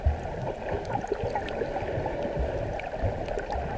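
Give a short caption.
Water sloshing and gurgling around a handheld camera held at the surface, muffled as if partly underwater, with irregular low knocks of water against the camera.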